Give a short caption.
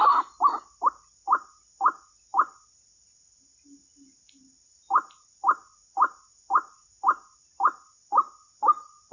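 White-breasted waterhen (ruak-ruak) lure call, the female's call used to draw in males, repeated rapidly as a dense run of notes.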